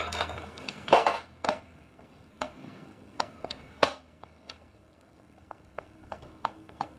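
A screwdriver working the screws on the plastic underside of a Lenovo keyboard: a couple of louder handling knocks in the first second and a half, then scattered sharp clicks of the metal tip on screw and plastic, one louder about four seconds in.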